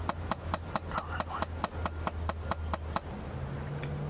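Toothbrush scrubbing teeth close up, in quick even strokes about five a second, stopping about three seconds in.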